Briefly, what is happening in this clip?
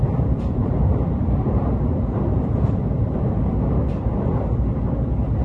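An E531-series electric train's running noise heard from inside the passenger car.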